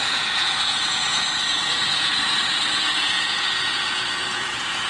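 Model diesel freight train running along the layout track: a steady whirring drone, sinking slightly in pitch and easing a little near the end as the locomotives pass.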